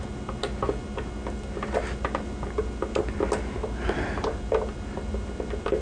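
Light scattered ticks and soft scraping of a spatula working thick puréed tomato sauce out of a blender jar into a pan.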